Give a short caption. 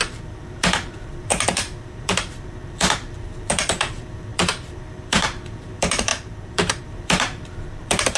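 Computer keyboard keys pressed one at a time.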